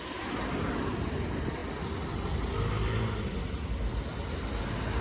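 Double-decker bus pulling away, its engine rising in pitch and growing louder as it gathers speed, over street traffic noise.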